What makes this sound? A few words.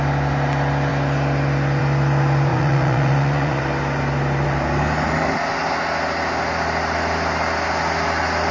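diesel train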